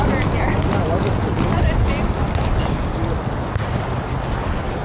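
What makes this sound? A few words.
volleyball hit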